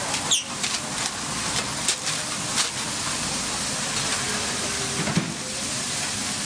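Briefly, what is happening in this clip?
Minced meat sizzling on a wide steel griddle while a metal spatula stirs and scrapes it, with frequent sharp clicks and scrapes of metal on metal over the steady frying.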